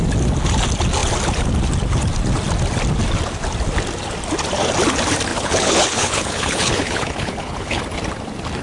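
Wind buffeting the microphone over the rushing of a shallow, riffled river; the low wind rumble eases about three seconds in, leaving mostly the hiss of the moving water.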